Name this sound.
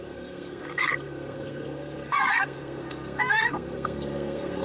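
lorikeet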